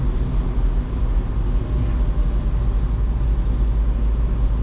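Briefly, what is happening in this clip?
Inside the cabin of a Seat Ibiza's 1.6 TDI four-cylinder diesel at a steady road speed: a steady low engine and drivetrain drone with tyre noise from the wet road.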